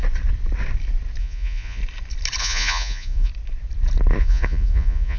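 A bass released back into shallow pond water: a short splash and slosh about two seconds in. A steady low rumble of handling noise runs under it, with a few soft knocks near the end.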